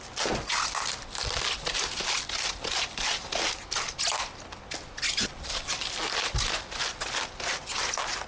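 Kitchen knife cutting the cores out of raw cabbage heads: an irregular run of crisp crunches and snaps as the blade cuts through the dense leaves and stem.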